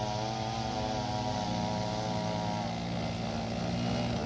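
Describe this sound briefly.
Two two-stroke chainsaws running at once while cutting through large logs, their engine pitches rising and falling and overlapping as the saws go into and come out of the wood.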